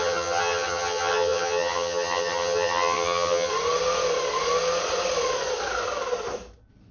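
A homemade scooter's 24 V 250 W electric motor running hard, with a whine that rises and falls over a loud hiss of drive noise. It cuts off abruptly about six and a half seconds in.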